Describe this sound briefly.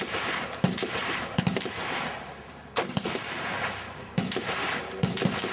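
Steady gunfire on an outdoor shooting range.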